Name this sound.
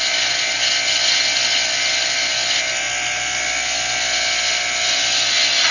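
lathe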